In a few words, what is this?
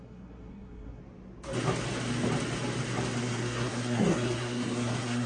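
paint mixing machine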